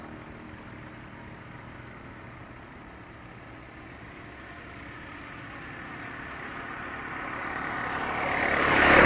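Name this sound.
motorcycle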